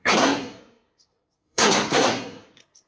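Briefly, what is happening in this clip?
Smith & Wesson M&P Shield Plus 9mm pistol firing five shots at an uneven pace, two of them in quick succession, each shot echoing in an indoor range. Faint metallic clinks come between the shots.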